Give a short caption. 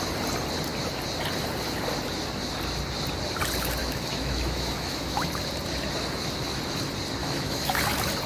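Swimming-pool water lapping and trickling at the pool edge.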